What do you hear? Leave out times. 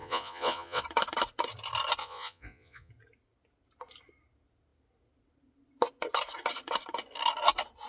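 Close-up mouth sounds of chewing a spoonful of Dairy Queen cookie Blizzard ice cream.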